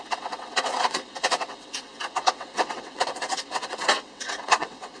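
Screwdriver backing out the screws that hold a computer power supply to the rear of a PC case: a run of quick, irregular scratching clicks that stops about four and a half seconds in.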